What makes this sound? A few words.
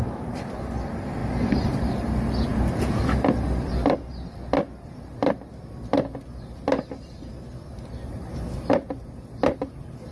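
digging tool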